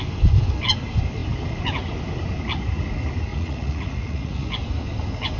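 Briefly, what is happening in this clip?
Eurasian coots giving short, sharp calls.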